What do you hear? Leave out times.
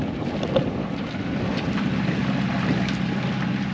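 Small sailboat's inboard engine running steadily as the boat motors along, with wind noise on the microphone.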